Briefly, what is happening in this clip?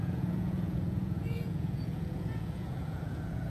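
Busy street traffic: small motorcycle and motor-rickshaw engines running close by in a continuous low rumble, with voices of people around.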